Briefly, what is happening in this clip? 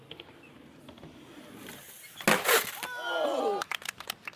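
Skateboard tricks on wooden skatepark ramps.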